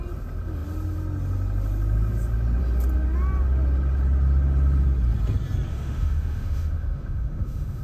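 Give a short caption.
Low rumble of a car's engine and tyres heard from inside the moving car.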